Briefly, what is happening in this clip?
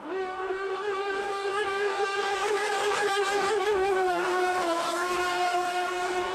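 Joysway Monster Cat RC catamaran's electric motor whining at high pitch on speed passes, over the hiss of the hull skimming the water.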